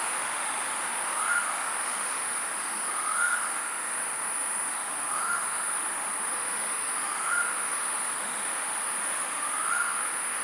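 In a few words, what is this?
bird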